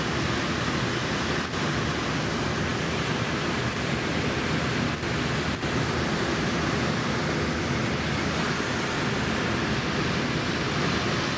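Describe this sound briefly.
Steady rush of air over a glider's canopy during an aerotow takeoff and climb, with the low steady hum of the tow plane's engine beneath it.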